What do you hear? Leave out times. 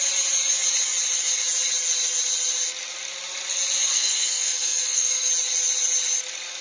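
Angle grinder sharpening the steel teeth of a hedge trimmer blade.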